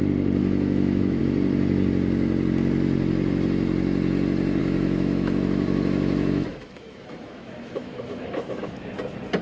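Honda CBR600RR's inline-four engine idling steadily, then switched off about six seconds in. Light clicks and clatter follow, with two sharp knocks near the end.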